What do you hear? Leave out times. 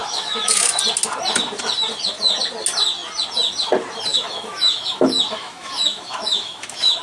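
Birds chirping.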